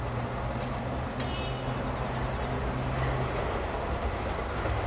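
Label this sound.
insects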